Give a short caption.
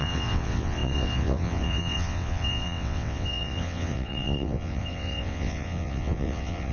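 Heavy diesel machinery running steadily.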